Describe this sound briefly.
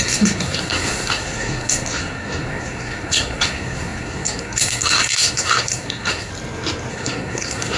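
Close-up eating sounds: scattered crunches, chewing and small clicks of fingers picking at shell-on shrimp and cucumber salad.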